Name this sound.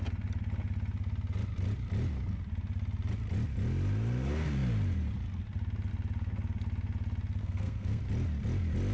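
ATV engine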